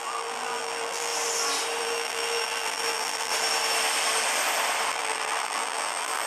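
WDP-4D diesel-electric locomotive, with its 16-cylinder EMD two-stroke engine, running through at speed and hauling an express. It grows to its loudest as the locomotive passes about three seconds in, then the passenger coaches roll by, with a faint steady high whine over the noise.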